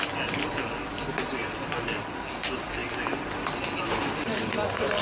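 Indistinct voices over a steady background hiss, broken by scattered sharp clicks; the loudest click comes a little under one and a half seconds in, with others about two and a half and three and a half seconds in.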